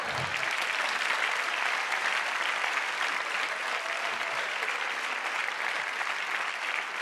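Large audience applauding steadily, a dense even clapping that eases slightly near the end.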